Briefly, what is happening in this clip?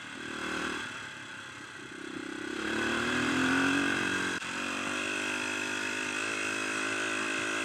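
Dirt bike engine running while being ridden, its pitch rising in several sweeps as the rider accelerates through the gears and falling back between them.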